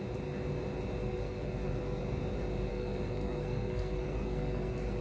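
Steady background hum with two faint held tones over a low rumble, and a few faint ticks.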